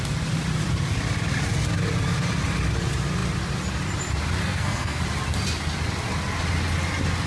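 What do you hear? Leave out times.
Street traffic: vehicle engines running and passing close by.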